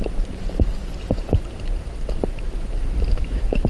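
Steady low wind rumble on a body-worn microphone, with six or so dull knocks scattered through from jostling and scrambling at the muddy water's edge.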